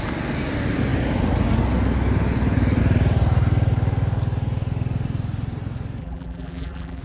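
A motor vehicle passing by on a road: its engine grows louder, is loudest about three seconds in, then fades away.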